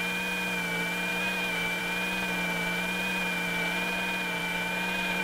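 Movie projector running: a steady whirring drone with a slight waver in pitch.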